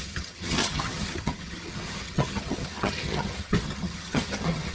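Footsteps in a room: a series of light knocks and clicks, roughly one every two-thirds of a second in the second half.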